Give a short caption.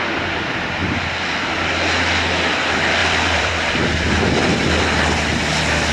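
Saab 340B's two General Electric CT7-9B turboprop engines and propellers during the landing rollout.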